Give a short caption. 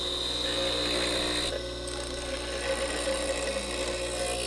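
Bench grinder running with a steady hum and high whine while a metal bushing is held against its wheel, grinding off burrs and trimming the edges.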